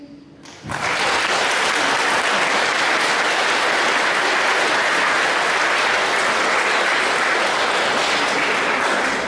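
Audience applauding. The clapping breaks out about half a second in, holds steady, and dies away near the end.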